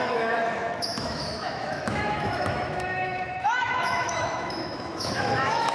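Basketball bouncing on a gym's hardwood floor, with short sneaker squeaks and shouting voices from players and spectators, echoing in the gymnasium. A shout rises in pitch about two-thirds of the way in.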